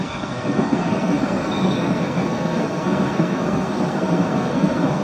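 Steady whirring hum of the Triton 1000/2 submersible's machinery, heard from inside its acrylic cabin as it ascends, with a short faint high beep about two seconds in.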